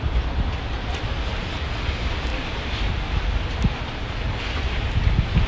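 Wind buffeting the microphone: an uneven low rumble over a steady outdoor background noise.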